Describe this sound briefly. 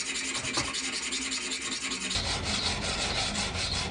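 Hand file rasping back and forth on the steel jaws of a rusty antique French adjustable wrench, in several short stretches of quick, regular strokes.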